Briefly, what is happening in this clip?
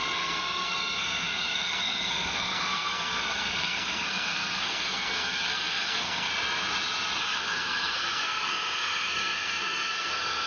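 English Electric Lightning's twin Rolls-Royce Avon jet engines running on the ground.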